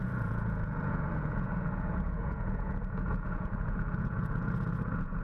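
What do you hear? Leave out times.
Ducati motorcycle engine running under way, heard from the bike itself.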